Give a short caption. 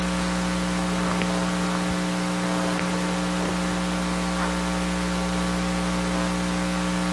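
Steady electrical mains hum at low level, with a few faint clicks.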